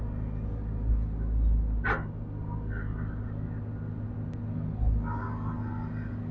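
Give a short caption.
Diesel engine of a Sumitomo SH210 long-arm amphibious excavator running steadily, heard from inside the operator's cab as the machine travels on its pontoon tracks.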